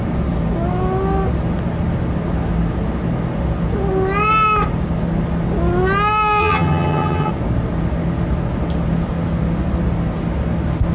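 Male domestic cat meowing three times: a faint first meow, then two louder meows, each rising then falling in pitch, over a steady low hum.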